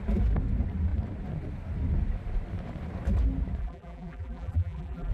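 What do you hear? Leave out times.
Low road-and-wind rumble inside a Kia car's cabin as it coasts in neutral at about 95 km/h.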